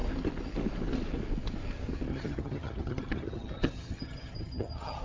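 Aluminium Santa Cruz 5010 mountain bike rolling over rough dirt trail: tyres rumbling, with irregular clicks and rattles from the chain and bike. A thin high whistle sounds for about a second near the end.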